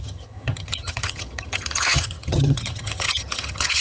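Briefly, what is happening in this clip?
Foil wrapper of a jumbo baseball-card pack being torn open and crinkled by hand.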